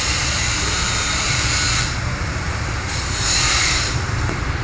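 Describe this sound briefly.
Road traffic noise.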